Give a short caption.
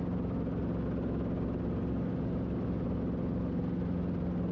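Robinson R22 Beta II helicopter heard from inside its cockpit while hovering: a steady drone of its four-cylinder Lycoming piston engine and rotors with a constant low hum.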